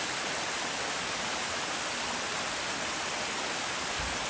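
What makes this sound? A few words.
creek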